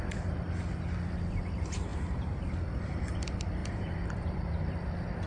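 Steady low outdoor rumble, with a few faint, short clicks scattered through it.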